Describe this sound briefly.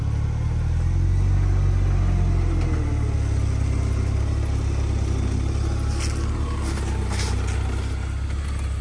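Jeep Wrangler YJ engine running at low revs as it crawls through deep ruts.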